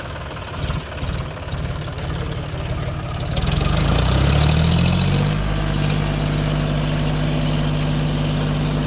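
John Deere 5050D tractor's three-cylinder diesel engine idling, then revving up about three and a half seconds in and holding at high revs while the rear wheels spin in loose sand, digging themselves in.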